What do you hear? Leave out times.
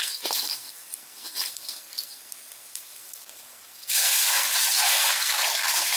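Cooking sounds from a steel tray, a wok and a cleaver.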